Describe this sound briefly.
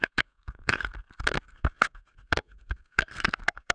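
GoPro action camera being jolted hard along a rough forest trail: a dense, irregular clatter of knocks and rattles over a steady rushing noise.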